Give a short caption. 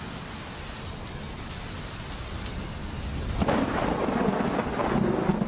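Heavy rain pouring steadily.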